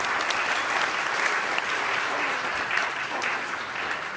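Audience applauding: a dense, steady clapping from many hands.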